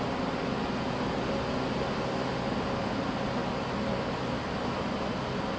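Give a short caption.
Steady machinery hum with a low rumble and a few held tones, unchanging throughout.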